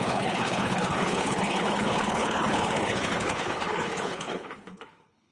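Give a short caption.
A freshly valve-adjusted Predator 420cc single-cylinder OHV engine on a longtail mud motor runs steadily.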